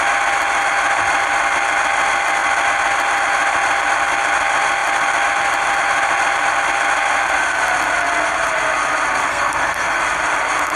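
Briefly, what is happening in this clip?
HO-scale JŽ 666 diesel locomotive model's ESU sound decoder playing a diesel engine sound through its small speaker: a steady whirring hum with several held whistling tones.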